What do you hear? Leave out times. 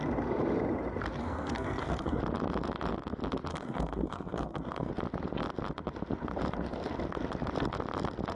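Bicycle rolling along a trail.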